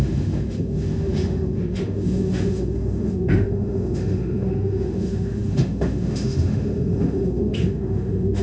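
Gornergratbahn electric rack-railway train running downhill, heard from inside the car: a steady low rumble with a steady whine that swells and fades, and scattered short clicks and knocks from the running gear and car body.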